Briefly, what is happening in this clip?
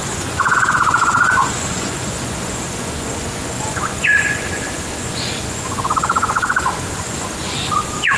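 Meadow birds calling.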